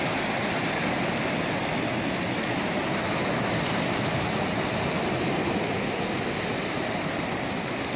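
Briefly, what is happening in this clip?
Small sea surf breaking in several lines and washing up over a sandy beach: a steady, unbroken rushing of water.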